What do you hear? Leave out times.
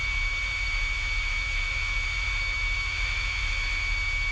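North American F-100 Super Sabre's Pratt & Whitney J57 turbojet running steadily: a loud, high whine over a deep rumble.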